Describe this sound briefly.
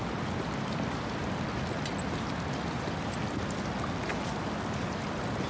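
Steady rush of a shallow mountain stream running over stones, with scattered small ticks and splashes.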